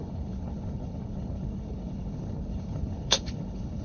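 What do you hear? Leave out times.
Steady low rumble of background room noise.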